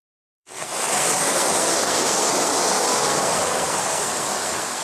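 Ocean surf washing onto a beach: a steady rush of waves that fades in under a second in and eases slightly toward the end.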